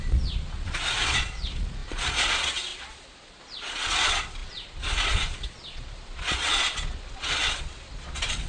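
Metal spring-tine fan rake scraping repeatedly over a dirt floor, dragging dry dung and straw, in strokes about a second apart with a short lull in the middle.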